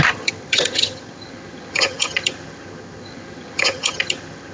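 Small sharp metallic clicks and taps from a screwdriver and tiny screws against a Bolex cine camera's metal body and a plastic parts tub as the lens turret's retaining screws are taken out, coming in four short clusters.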